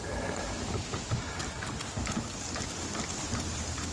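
Cleaning solution fizzing and crackling as it soaks into an oily engine casing: a steady patter of tiny pops.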